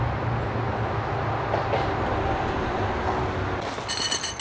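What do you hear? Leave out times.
French Toast Crunch cereal poured from the box into a bowl.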